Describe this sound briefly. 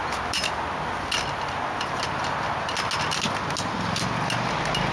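Scattered light clicks and rattles of strap buckles and hardware as webbing straps are threaded and fastened on an aluminium frame, over steady background hiss.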